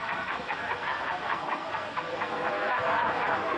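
Men laughing, a rapid run of short ha-ha pulses that eases a little midway and picks up again.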